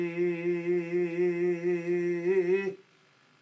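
An older man's unaccompanied voice holding one long note of Punjabi Sufi verse, wavering slightly in pitch, then breaking off about two and a half seconds in.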